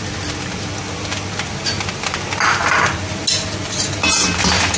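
A metal spatula scraping and knocking against a stainless steel pan several times in the second half, as the vermicelli is stirred.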